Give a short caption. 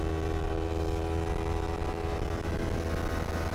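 Kawasaki ZX-25R's 249 cc inline-four engine running at high revs on the move.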